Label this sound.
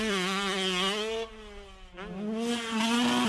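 dirt bike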